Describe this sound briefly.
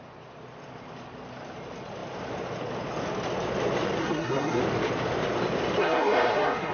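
Diesel locomotive air horn, a chord of several notes.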